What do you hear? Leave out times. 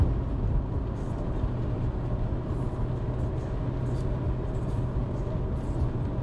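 Steady road and engine noise heard from inside a moving vehicle at highway speed, with a low engine drone and a few brief thumps.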